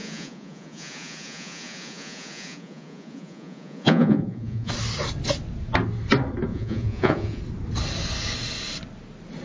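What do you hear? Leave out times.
Aerosol brake cleaner spraying in a long hiss onto greasy bench-vise parts to flush out old grease.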